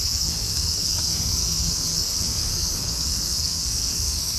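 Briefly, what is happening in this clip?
Night insects chirring in a steady, unbroken high-pitched chorus, over a constant low rumble.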